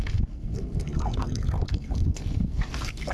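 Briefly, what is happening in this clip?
Mesh net bag full of shellfish being swished and dunked in shallow seawater to rinse the catch: continuous sloshing and splashing, with a steady low rumble underneath.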